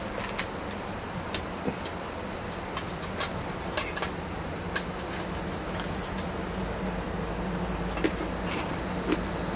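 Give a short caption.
Steady high-pitched chorus of insects chirring outdoors.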